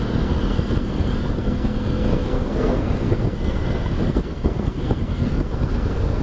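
Wind noise on the microphone of a motorcycle cruising at highway speed, with its engine running steadily underneath.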